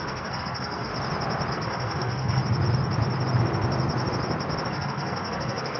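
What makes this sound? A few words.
insect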